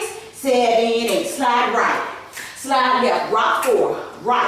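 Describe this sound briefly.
Speech only: a woman's voice calling out dance counts and step cues.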